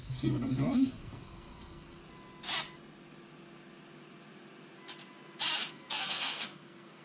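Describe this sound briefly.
A man laughs, the camera is handled with knocks and rustling.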